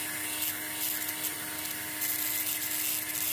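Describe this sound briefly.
Surgical implant drill handpiece running at a steady pitch while its bur cuts into a plastic skull model, with a grinding hiss that comes and goes as the bur bites.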